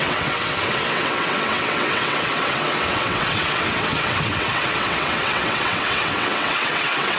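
A 300-bar high-pressure washer driven by a 10 hp motor, running steadily and spraying a hard, hissing jet of water onto the ground.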